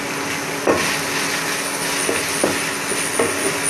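Garlic and onion sizzling in hot oil in a frying pan while a wooden spatula stirs in red chilli powder. A sharp knock of the spatula on the pan comes about a second in, with a few lighter scrapes and taps after.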